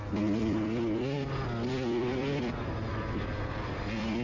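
Yamaha YZ125 two-stroke dirt bike engine running under way, its pitch climbing and dropping several times as the throttle is worked.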